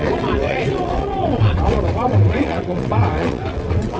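Background chatter: several voices talking at a moderate level, with no single voice standing out.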